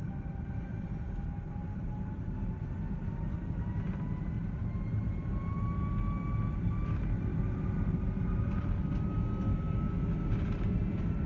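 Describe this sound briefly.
Rolls-Royce Trent 700 high-bypass turbofans of an Airbus A330-300 spooling up to takeoff thrust during the takeoff roll, heard from inside the cabin over the wing.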